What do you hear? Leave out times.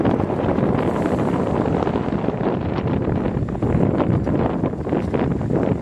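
Wind rushing over the camera microphone while a bicycle rolls and rattles over a dirt road: a steady low rush with frequent small knocks.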